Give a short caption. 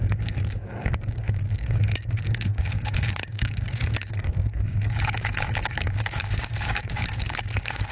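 Mountainboard riding fast downhill over grass and rough ground: the pneumatic tyres rumble and the board and trucks knock and rattle constantly, with heavy wind rumble on the board-mounted microphone.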